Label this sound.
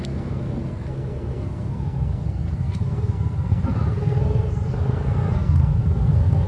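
vehicle engine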